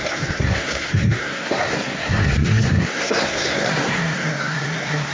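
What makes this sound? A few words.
footsteps in water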